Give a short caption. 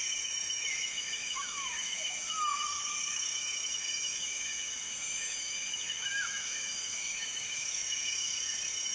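Tropical forest soundscape.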